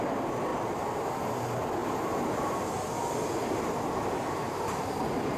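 Shinkansen train at a station platform, giving a loud, steady rushing noise without a break.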